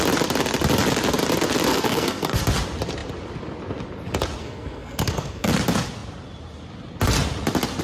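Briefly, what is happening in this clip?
Fireworks display.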